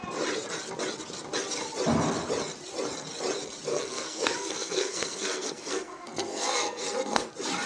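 A perforated metal spoon scraping and rubbing against a metal pan in quick, repeated strokes. It is stirring a thick paste of gram flour and sugar syrup as the mixture cooks down.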